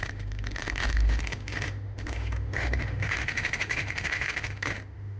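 Hard plastic candy toys and containers clicking and rattling as they are handled, in two quick spells with a short lull between them, stopping abruptly about five seconds in.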